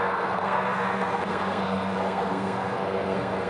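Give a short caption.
AgustaWestland AW139 twin-turbine helicopter running under power as it lifts off and hovers low.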